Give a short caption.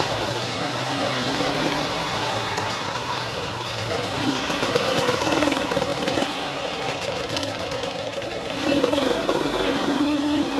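Dirt bike engine heard from on the bike, revving up and down with the throttle as it is ridden.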